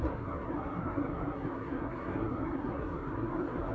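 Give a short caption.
Steady road and engine noise heard inside a car's cabin as it drives along a highway, picked up by a dashcam.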